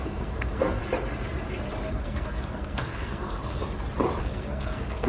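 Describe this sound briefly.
Steady hiss of background noise with a few soft clinks of wooden chopsticks and ceramic bowls being handled.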